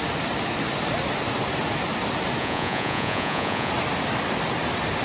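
Water pouring steadily over a low wooden dam and splashing at its foot, a constant rushing sound.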